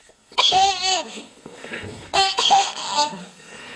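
Baby laughing in three short, high-pitched bursts.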